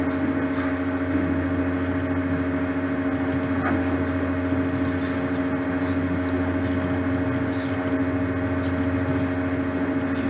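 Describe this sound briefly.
Steady electrical hum with several even tones, the background noise of a computer recording setup, with a few faint mouse clicks scattered through it.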